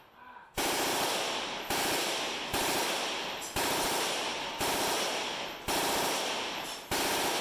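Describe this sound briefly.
Machine gun, taken by the shooter for a Russian PKM, firing a long string of short fully automatic bursts in quick succession, each ringing off under the range roof.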